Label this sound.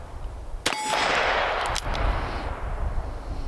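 revolver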